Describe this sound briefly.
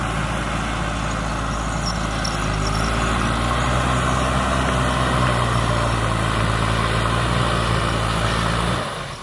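JCB 3DX backhoe loader's diesel engine running as the machine pushes and levels soil with its front bucket, the engine note rising and falling as it works.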